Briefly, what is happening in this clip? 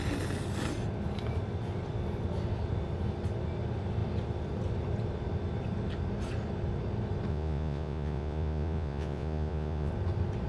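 Ramen noodles slurped off chopsticks.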